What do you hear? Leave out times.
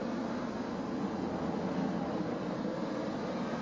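TransPennine Express Class 185 diesel multiple unit running past at close range, its diesel engines and wheels on the rails making a loud, steady noise.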